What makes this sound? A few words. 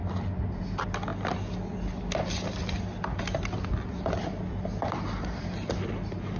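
packaging handling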